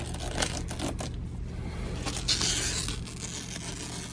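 Clear protective plastic film being peeled off a new computer monitor, crinkling and crackling with small ticks, with a louder hissing stretch of peeling about two and a half seconds in.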